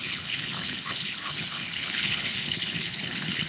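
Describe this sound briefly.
Bacon sizzling steadily in a cast-iron skillet over a wood fire, with many small pops and crackles.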